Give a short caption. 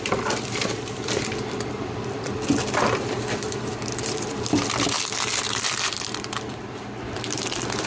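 Small objects being handled: crinkling and rustling like packaging, with scattered clicks and light knocks.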